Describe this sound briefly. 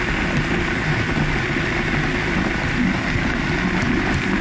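High-powered blender running steadily as its motor churns a thick cashew sauce, with the tamper pushed down through the lid; the motor's pitch wavers under the heavy load.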